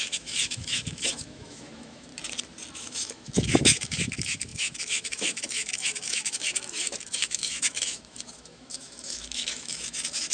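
Very fine sandpaper rubbing back and forth on an electric fan motor's steel rotor shaft in quick scratchy strokes, polishing the shaft that worn bushings had blackened and scored. There is a louder, lower sound about four seconds in.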